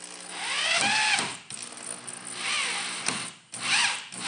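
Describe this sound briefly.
Power drill running into a wooden board on a jon boat's stern, in several spells: one steady run, one long run whose whine rises and falls in pitch.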